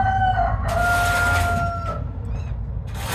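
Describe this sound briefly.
Rooster crowing: a couple of short notes.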